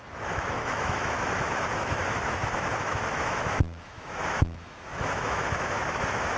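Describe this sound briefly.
River rapids rushing steadily.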